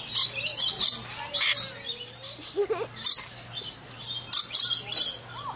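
Rainbow lorikeet chattering and screeching in short, irregular bursts of high-pitched calls.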